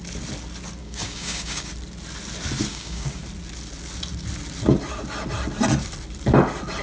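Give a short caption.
Chef's knife cutting through raw chicken breast and knocking on a wooden cutting board.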